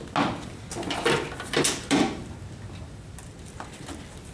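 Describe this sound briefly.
Irregular plastic clicks and knocks from handling an HID ballast and zip ties against a plastic air filter housing.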